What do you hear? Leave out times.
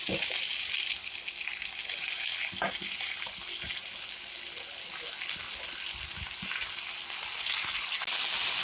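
Chopped banana flower sizzling in hot goat fat and spices in a wok, stirred with a metal spatula that scrapes and clicks against the pan again and again.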